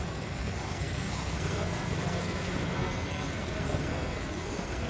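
Outdoor background noise: a steady low rumble with faint, indistinct voices in the distance.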